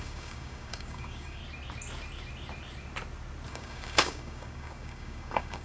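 A bird gives a quick run of short, evenly spaced chirps about two seconds in, over a steady outdoor background. About four seconds in there is a single sharp tap, the loudest sound here.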